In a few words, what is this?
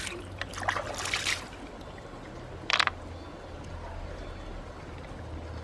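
water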